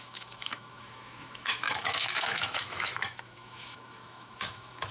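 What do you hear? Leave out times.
Hard plastic toy track-set parts being handled and snapped together: a run of sharp clicks and light rattles.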